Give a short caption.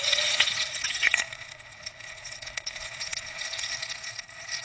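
Water rushing and splashing around a towed Water Wolf underwater fishing camera.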